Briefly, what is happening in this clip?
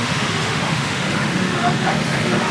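Busy street ambience: several people talking at once over vehicle engines running steadily, with motorbikes close by.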